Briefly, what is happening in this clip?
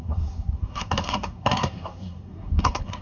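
Scissors cutting cotton fabric: a long run of short snips in irregular bursts, with brief pauses between.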